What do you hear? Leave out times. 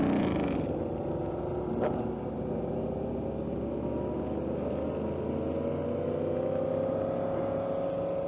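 Sportbike engine, the Yamaha R1's inline-four, heard from the riding position while riding in traffic.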